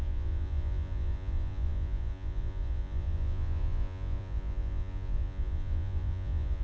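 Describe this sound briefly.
Western Star tipper truck's diesel engine idling steadily, heard from inside the cab.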